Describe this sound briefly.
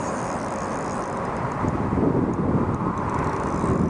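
Wind buffeting the camera microphone.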